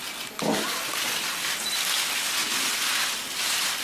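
Steady hiss of background room noise, with a single thump about two-thirds of a second in and two brief high beeps later on.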